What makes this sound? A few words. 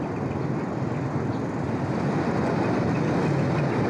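ambient noise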